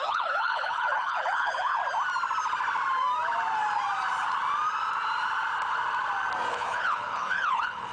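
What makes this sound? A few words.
siren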